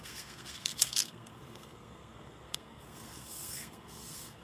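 Crinkling of a small plastic bag of resin diamond-painting drills and little clicks of loose drills on a tabletop as the torn bag is handled, loudest about a second in. A single small tick follows, then a soft rustle as a hand brushes across the table.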